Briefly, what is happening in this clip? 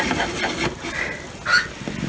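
A hand stroking a cat's fur and the cat shifting about on a desktop: irregular soft rubbing and scraping.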